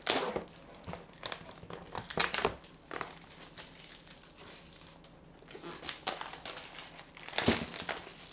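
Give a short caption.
Clear plastic wrap being slit and torn off a cardboard product box, crinkling in scattered bursts.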